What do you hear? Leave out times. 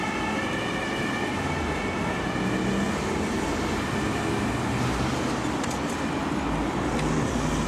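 German two-tone emergency vehicle siren (Martinshorn), alternating between a high and a low tone.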